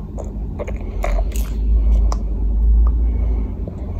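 A baby gnawing and mouthing a teether, with a run of short wet smacks and clicks, over a low rumble from about a second in.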